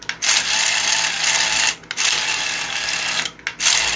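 Small TT gear motor whirring through the 3D-printed plastic gear train and tracks of a toy bulldozer, running in stretches of about a second and a half with brief stops between as the remote switches it between forward and reverse.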